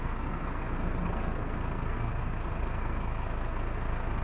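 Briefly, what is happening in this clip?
Valtra N123 tractor's diesel engine running steadily at low speed as the tractor crawls through deep, hard-packed snow.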